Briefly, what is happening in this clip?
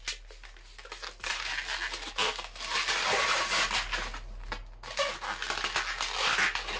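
Latex modelling balloons squeaking and rubbing against each other and against the hands as they are twisted and locked together.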